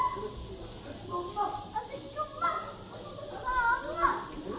Essaouira, Baouakhir Mosquee, street life
Africa, Marocco, Essaouira, street